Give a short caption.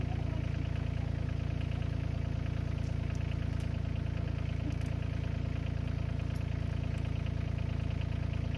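Kioti CK2610 tractor's three-cylinder diesel engine idling steadily, a low even drone.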